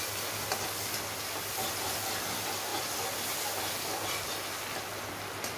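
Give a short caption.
Food sizzling steadily in a metal wok on a gas burner while a metal spatula stirs it, with a few light clinks and scrapes of the spatula against the pan.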